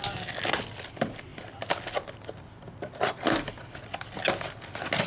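Plastic shrink-wrap being torn and crinkled off a Topps Chrome baseball blaster box of trading cards: a series of short, irregular crackles, the loudest about three and a half seconds in.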